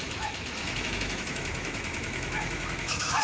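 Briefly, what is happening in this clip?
Nysa 522 van engine running through a new homemade muffler that replaced a burned-through one, heard by the engine cover inside the cab; it runs quieter than before, as the owner says.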